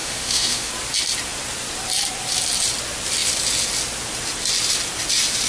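Billy T. Titan straight razor scraping through lathered stubble in short strokes, a quiet raspy scratch roughly once a second.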